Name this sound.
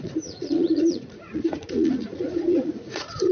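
pigeon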